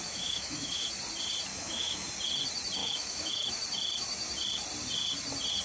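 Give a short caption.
Insects chirping.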